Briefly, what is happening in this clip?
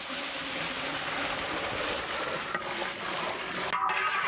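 Water poured in a heavy stream from a large aluminium pot into a big cooking vessel, gushing and splashing over whole spices.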